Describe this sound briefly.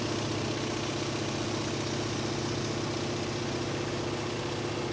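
Antonov An-2's 1,000 hp nine-cylinder radial engine and propeller running steadily in flight, heard from inside the cockpit.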